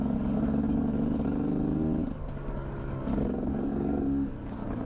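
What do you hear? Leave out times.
GPX Moto TSE250R's single-cylinder four-stroke engine riding along a dirt trail.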